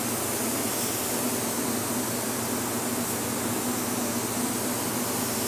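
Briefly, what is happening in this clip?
Steady rushing air in a paint spray booth: the booth's ventilation fans running with a low hum, and the hiss of a gravity-feed paint spray gun spraying a truck cab.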